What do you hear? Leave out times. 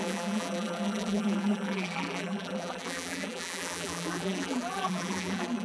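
Twin-turbo diesel engine of a 1949 Ford F1 race truck held at high revs in a steady drone during a smoky burnout.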